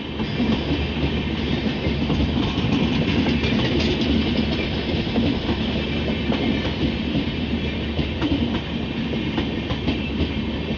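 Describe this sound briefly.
Indian Railways locomotive sounding one long air-horn blast.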